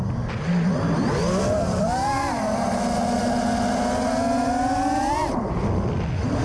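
FPV drone's brushless motors and propellers whining, the pitch rising and falling with the throttle: it climbs about two seconds in, holds a steady high whine, then drops away about five and a half seconds in before rising again near the end. Wind rushes over the onboard microphone underneath.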